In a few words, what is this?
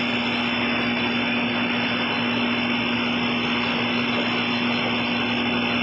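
dog splashing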